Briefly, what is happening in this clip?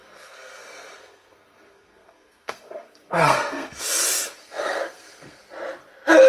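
A man gasping, groaning and breathing hard through his mouth, burning from the heat of a Trinidad Scorpion Butch T chilli he has eaten.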